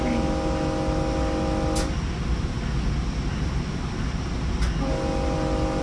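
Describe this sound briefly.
Commuter train horn sounding the grade-crossing pattern: two long blasts, a short one and a final long one, a multi-note chord heard from inside a passenger car. Under it the steady rumble of the train's wheels on the rails at speed runs on after the horn stops.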